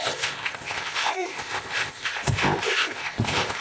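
Children's voices, short wordless calls and vocal sounds rising and falling in pitch, with a few sharp thumps about halfway through and near the end.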